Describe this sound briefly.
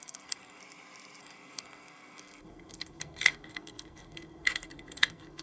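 Scattered small clicks and light metallic taps from a precision screwdriver working tiny screws out of a pocket projector's plastic case, with small screws clinking onto the tabletop and the case and parts being handled.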